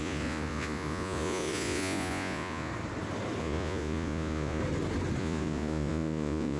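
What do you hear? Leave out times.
Steady motor-vehicle and road noise while riding, a low hum with wind rushing on the microphone, rising in a few whooshing swells.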